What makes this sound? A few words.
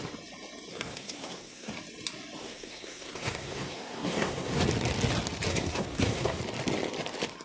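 frying pan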